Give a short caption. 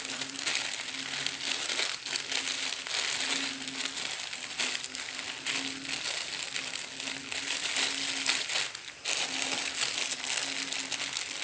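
Clear plastic packaging bags crinkling and rustling continuously as they are handled and pulled out of a cardboard box.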